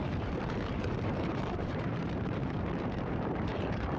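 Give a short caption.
Wind rushing and buffeting against the microphone, a loud, steady rush of noise.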